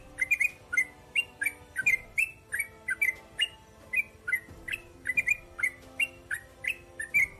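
Yellow-vented bulbul (trucukan) singing: a fast, unbroken run of short chirping notes, about three or four a second.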